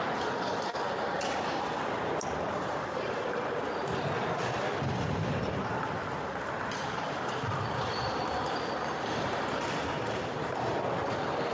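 A celluloid-type table tennis ball struck once with a sharp click about two and a half seconds in, over a steady murmur of voices and play in the hall.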